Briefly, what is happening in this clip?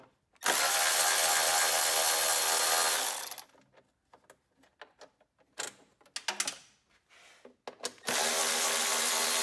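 Cordless electric ratchet motor whining in bursts as it runs bolts out of the lawn tractor engine's covers: two short blips.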